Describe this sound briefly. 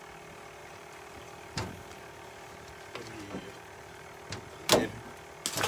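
Scattered clicks and knocks of a sheepshead being handled in a small boat.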